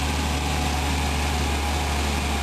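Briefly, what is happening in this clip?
Diesel engines of farm tractors and a lorry running steadily while a tractor helps a tipper-trailer lorry out of mud.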